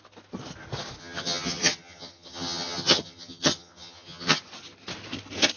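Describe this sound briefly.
Hand staple gun firing staples through breathable membrane into a timber shed frame: many sharp clicks at irregular intervals, with the membrane sheet rustling and crinkling as it is folded and handled.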